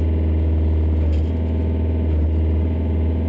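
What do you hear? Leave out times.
Yanmar Vio57 mini excavator's diesel engine running, heard from inside the cab as a steady low hum, its note stepping up and down several times as the hydraulics are worked to lift curb stones. A few light clicks sound over it.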